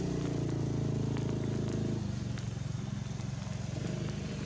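A motor engine running steadily, its higher tones falling away about two seconds in.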